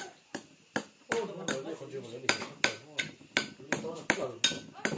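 Metal spoons clinking and knocking against ceramic bowls and a rice tub during a meal: a quick, irregular string of sharp clicks.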